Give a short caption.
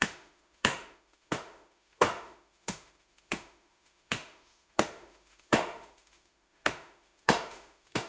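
Wood being chopped with a blade.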